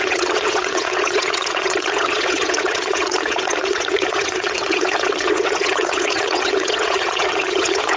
Soundscapes > Nature
Recorded with Zoom H5 in a forest in switzerland